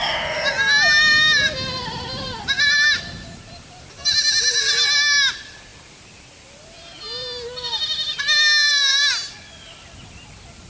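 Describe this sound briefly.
Goats and kids bleating, many short wavering calls overlapping, some high and thin.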